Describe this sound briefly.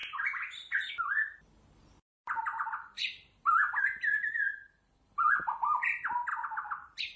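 White-rumped shama (murai batu, Pasaman type) singing loudly.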